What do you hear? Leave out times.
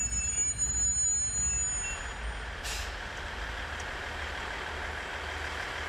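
KiHa 110 series diesel railcar moving slowly over depot tracks: a steady low diesel rumble.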